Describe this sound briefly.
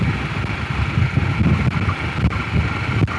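Honda CRF250 Rally's single-cylinder four-stroke engine running at a steady pace while riding over gravel, with wind buffeting the microphone.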